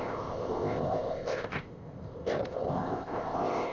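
Skateboard wheels rolling on the concrete bowl, a steady rolling roar that rises and falls as the skater carves, broken by a few sharp clacks, the loudest about two and a half seconds in.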